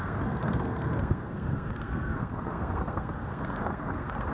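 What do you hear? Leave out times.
A vehicle driving on a dirt road.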